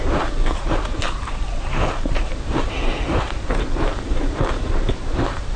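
Close-miked chewing of a crumbly green powder-coated sweet, with irregular crackling crunches several times a second, along with gloved fingers crunching through the dry green powder in a glass box.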